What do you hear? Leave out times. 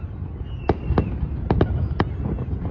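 Aerial fireworks shells bursting: about a dozen sharp, irregularly spaced bangs, some close together in quick runs.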